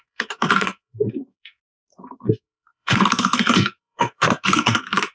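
Computer keyboard typing in irregular bursts of keystrokes, with a fast, dense run in the second half.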